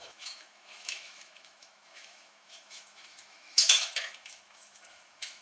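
Hands working braided breather hoses and their fittings into place in an engine bay: scattered light clicks and rustles of hose and plastic, with one louder clatter about three and a half seconds in.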